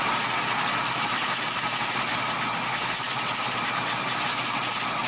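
Graphite pencil shading on paper: faint, quick back-and-forth scratching strokes that stop near the end.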